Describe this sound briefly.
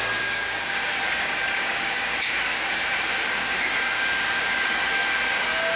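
Steady construction-site noise.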